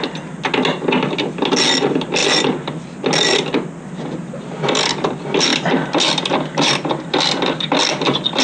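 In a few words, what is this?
ratchet wrench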